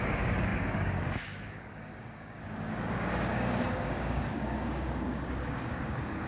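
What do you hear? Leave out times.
Fire engines' diesel engines running as they drive slowly up the street past the camera.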